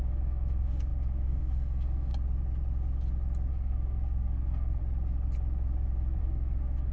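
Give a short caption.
Truck engine idling steadily, heard from inside the cab as a low, even hum.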